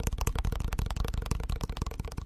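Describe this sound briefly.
Very fast fingertip tapping on a small hand-held black object right at the microphone, a dense rapid patter of clicks.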